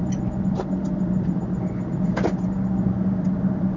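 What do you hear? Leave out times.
A few faint clicks and taps of small metal parts and a steel pick being handled while an O-ring is worked onto an overdrive relief-valve part.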